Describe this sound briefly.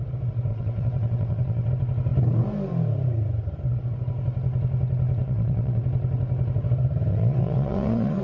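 Kawasaki Versys 650's 649 cc parallel-twin engine idling and being blipped. First it runs through the stock silencer with four rev blips.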